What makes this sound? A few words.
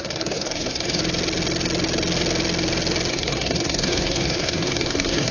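engine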